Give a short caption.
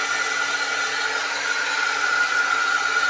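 Handheld hair dryer running steadily: a rushing hiss of air with a steady high whine from the motor.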